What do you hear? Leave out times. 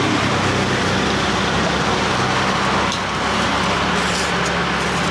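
Steady road traffic running past, with vehicle engines humming.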